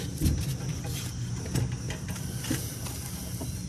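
A few faint metallic clicks and scrapes as a hooked spring-puller tool works a motorcycle exhaust spring loose, over a low steady hum.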